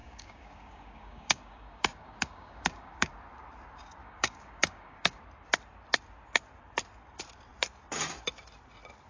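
Batoning firewood: a knife blade is driven down through a split of wood by a baton, giving about fourteen sharp knocks, roughly two to three a second, in two runs with a short pause between. Two short, rougher noisy bursts follow near the end.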